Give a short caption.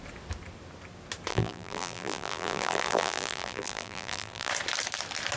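Plastic packaging and a potato chip bag crinkling as groceries are handled and unpacked onto a table.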